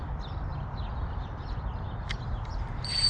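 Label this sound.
fishing reel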